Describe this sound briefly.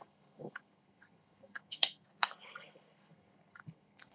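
Scattered faint crinkles and clicks of a plastic packaging bag being picked up and handled, with a few sharper ticks.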